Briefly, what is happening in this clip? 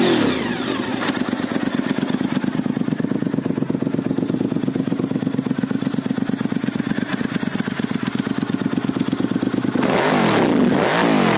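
2003 Honda VTR1000 SP-2's 90-degree V-twin idling.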